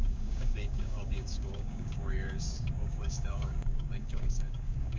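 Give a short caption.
Steady low rumble of road and engine noise inside the cab of a moving Chevy Silverado Trail Boss pickup, with faint talk over it.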